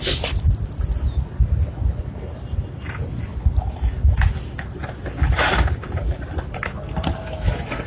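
Irregular low rumble of wind and handling on a handheld phone microphone, with scattered faint clicks and short hissy bursts.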